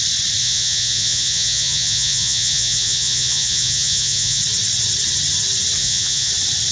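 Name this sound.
insects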